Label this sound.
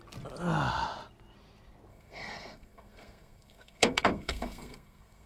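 sigh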